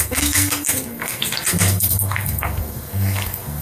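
Thick squid ink pasta sauce being squeezed out of a pouch onto spaghetti: a run of sharp wet clicks and splats, thinning out near the end.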